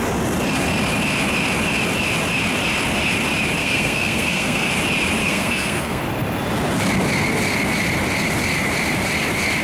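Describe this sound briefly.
Tokaido Shinkansen high-speed train moving past along the platform.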